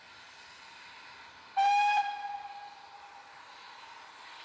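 GWR Small Prairie No. 4555's steam whistle giving one short, loud blast about two seconds in, dying away over about a second, over the steady steam hiss of the approaching tank engine. It is sounded at the lineside 'SW' whistle board as a warning.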